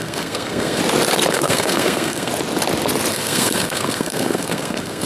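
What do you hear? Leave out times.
Dry pine needles and twigs crackling and rustling as a hand reaches in among them and picks a chanterelle.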